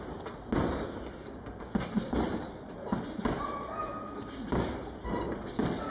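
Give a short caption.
Gloved punches landing on a hanging heavy punching bag: about seven dull thuds at an uneven pace, some coming in quick pairs.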